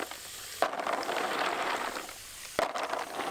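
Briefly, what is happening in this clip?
Hard shells of giant edible snails clicking and clattering against each other in a plastic tub.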